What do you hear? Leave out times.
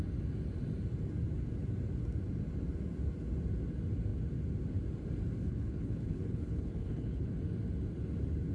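Steady low rumble of a jet airliner's engines and rushing air, heard inside the passenger cabin on final approach, with a faint steady hum above it.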